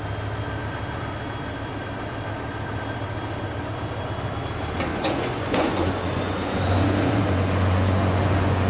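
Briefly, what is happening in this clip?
Tatra 6x6 trial truck's diesel engine revving hard under load in mud, with a high whine that rises and falls.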